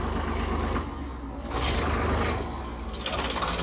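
Farm tractor's diesel engine idling with a steady rhythmic clatter, getting louder for a moment about two seconds in and again near the end.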